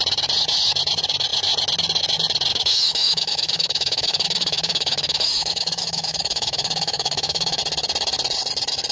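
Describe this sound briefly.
Nestlings begging for food: a continuous, loud, high-pitched shrill chorus of rapid squeaky calls.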